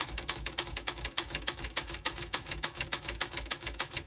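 Royal FP manual typewriter being typed on in a fast, even run, about seven key strikes a second, each typebar clacking against the platen as the carriage steps along. The margin release key has freed the line lock, so typing carries on past the right margin toward the end of the carriage.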